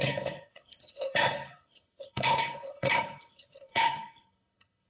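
Oreo biscuits dropping one by one into an empty stainless steel mixer-grinder jar, each landing with a ringing metallic clang, about five in all.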